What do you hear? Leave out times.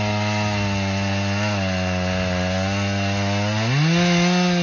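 Large chainsaw running at high revs under load as it cuts into a thick pine trunk.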